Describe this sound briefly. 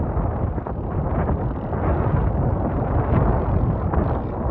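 Loud, steady rumbling noise with wind buffeting the microphone.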